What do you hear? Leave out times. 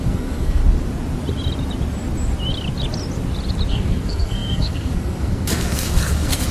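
Birds calling, with short chirping calls over a low outdoor rumble.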